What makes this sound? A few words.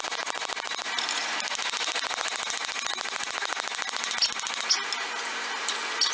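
hammer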